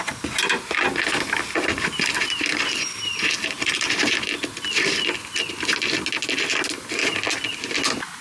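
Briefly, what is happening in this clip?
Dense metallic clinking and rattling: many small sharp knocks and clicks in quick, irregular succession, as of small hard objects being handled.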